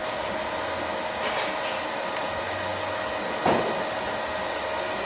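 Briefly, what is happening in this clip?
Steady whirring machine noise with a constant hum, from food-processing machinery running.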